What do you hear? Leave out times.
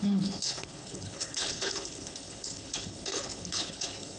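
Cashew nuts frying in hot ghee in a small pan, sizzling faintly.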